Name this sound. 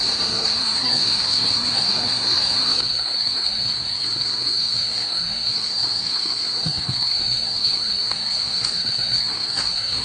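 insects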